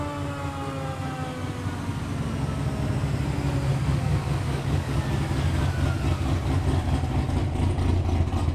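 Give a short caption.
C7 Corvette ZR1 on a chassis dyno winding down after a full pull.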